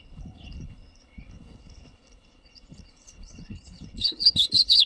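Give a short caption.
A songbird singing.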